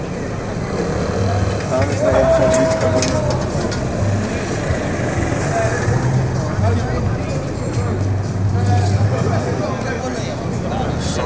Oude Kerk, Amsterdam - Oude Kerk “Hey Ronnie, is that the Dam Square?”, Amsterdam